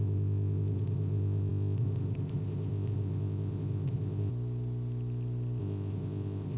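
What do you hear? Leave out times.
A steady low hum, one strong deep tone with a stack of overtones above it, unchanging throughout.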